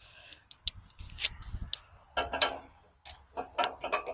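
Irregular metallic clicks, knocks and scrapes from a tractor's three-point-hitch top link and its pin being handled with gloved hands at the bracket. A soft rustle comes just after the start.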